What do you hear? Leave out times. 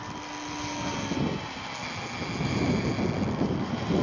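Radio-controlled model airplane flying overhead, its motor a faint drone that slowly falls in pitch as it passes.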